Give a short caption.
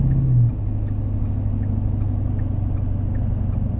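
Ford 6.7 L Power Stroke V8 turbo-diesel heard from inside the F-250's cab while driving.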